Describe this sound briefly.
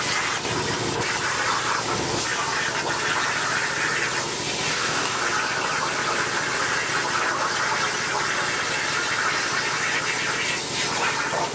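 Torchmate CNC plasma cutter cutting steel plate, sped up: a continuous hiss from the plasma torch, broken by brief clicks and surges as cuts start and stop.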